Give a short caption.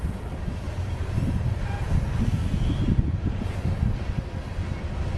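Loaded coal train's gondola cars rolling past close by: a steady low rumble of steel wheels on rail, broken by irregular thumps as the wheels cross rail joints.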